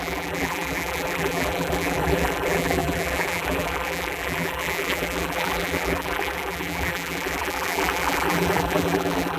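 Ocean surf breaking and washing up onto a sandy beach, with wind buffeting the microphone.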